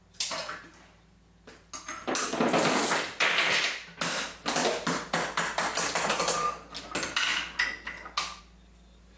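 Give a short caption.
Parts of a homemade Rube Goldberg machine clattering: a fast run of small hard knocks and clicks, like marbles and dominoes tumbling on wood. It comes in two long bursts.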